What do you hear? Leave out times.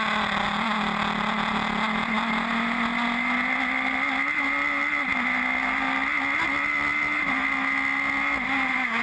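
Radical SR4 racing car's engine heard from on board at speed, its pitch climbing and falling as the car accelerates and slows.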